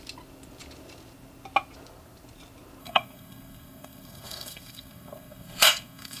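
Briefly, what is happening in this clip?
Small metal clicks and taps as the parts of a vintage metal toilet paper holder are handled and fitted together.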